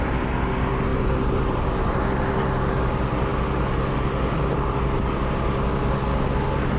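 An engine running steadily, a constant low drone with an even hum of evenly spaced tones under it.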